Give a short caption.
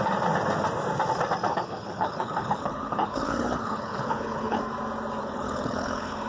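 Caterpillar D6R LGP crawler dozer's diesel engine running under load as it drives and pushes dirt with its blade.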